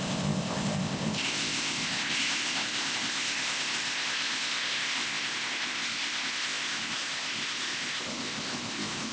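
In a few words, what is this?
machine hum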